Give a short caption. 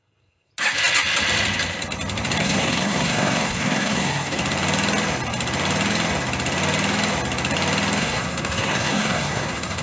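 Yamaha SR125 single-cylinder four-stroke engine running after a rebuild. Its revs rise and fall in a steady rhythm as the throttle is deliberately varied to run the new engine in; this is not hunting.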